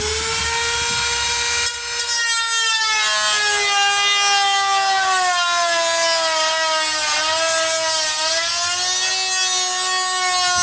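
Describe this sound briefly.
Small electric rotary tool with a metal cutoff wheel cutting thin aluminium aircraft skin.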